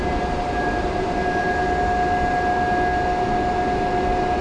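PlaneWave L-600 direct-drive mount motors whining as they drive the telescope, a steady high tone that holds one pitch throughout.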